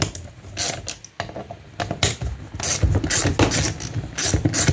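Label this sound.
wiper motor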